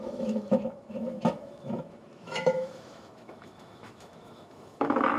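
A cast iron Dutch oven lid being set and settled with a metal lid lifter: about five metal clanks in the first three seconds, each ringing briefly. A short rush of noise follows near the end.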